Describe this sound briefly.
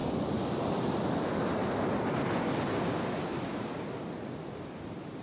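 Ocean surf breaking on a sandy beach.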